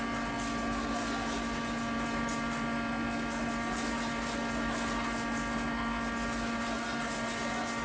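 Steady drone of a fishing vessel's machinery below deck, a constant hum with several steady tones over a mechanical rush, unchanging throughout.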